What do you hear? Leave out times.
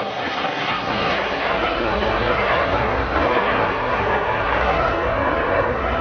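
A Boeing 777's GE90 turbofans on landing at close range: a steady whine of jet noise over a rushing sound.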